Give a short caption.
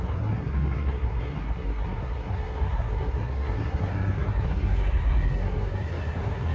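Steady, dense rumbling noise with a heavy low end and no clear rhythm or tone.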